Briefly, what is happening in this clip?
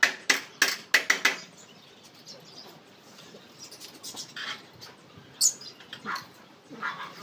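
Screen door frame being fitted into a doorway: scattered knocks and taps.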